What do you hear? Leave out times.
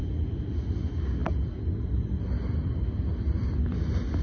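Outdoor background sound picked up by a phone's microphone: a steady low rumble with a steady high-pitched hiss over it, and a few sharp clicks.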